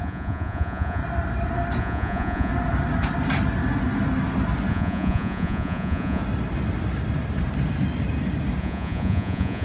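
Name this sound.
freight train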